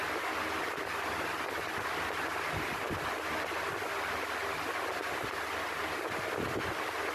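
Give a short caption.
Electric fan running steadily: an even whoosh of moving air over a low motor hum, with a few faint brief knocks.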